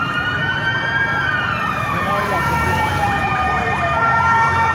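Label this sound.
siren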